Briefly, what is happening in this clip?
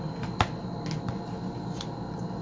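Small scissors snipping into ball python eggs: a few short sharp clicks.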